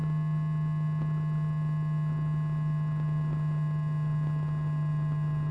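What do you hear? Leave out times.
Inductor (electromagnetic pickup) recording of a JR East E2-1000 Series Shinkansen's traction motor drive while braking: its 3-level IGBT VVVF inverter in synchronous 1-pulse mode. A steady low hum with a few fainter higher tones above it, all falling slowly in pitch as the train slows.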